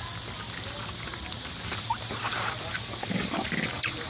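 Long-tailed macaques feeding on bananas: faint scattered rustles and low sounds, then one short, sharp squeak that falls steeply in pitch near the end.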